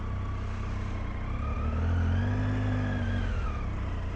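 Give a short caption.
Motorcycle engine under way.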